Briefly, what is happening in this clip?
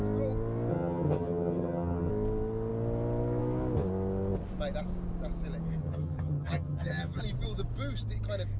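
Big-turbo 2.0-litre four-cylinder VW Golf R engine heard from inside the cabin, accelerating hard with the revs climbing and dropping at three quick DSG upshifts.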